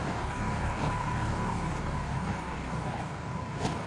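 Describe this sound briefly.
JCB 3DX backhoe loader's diesel engine running under load, rising and falling in speed as the front bucket pushes and levels soil, with a steady high whine over it and a few knocks.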